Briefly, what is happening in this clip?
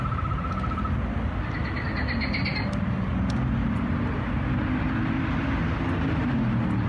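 Recorded frog calls played through outdoor garden loudspeakers.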